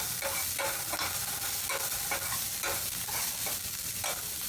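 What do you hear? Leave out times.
A metal spoon scraping and clinking against a stainless-steel pan as chopped onions, curry leaves and green chillies are stirred while they sauté in oil, over a steady sizzle.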